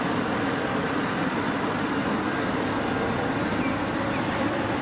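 Cat 6015B hydraulic mining excavator's diesel engine running steadily under load, a constant heavy rumble with a low hum.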